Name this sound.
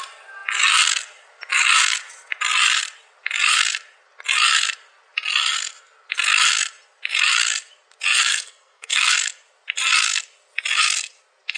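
gravel crunch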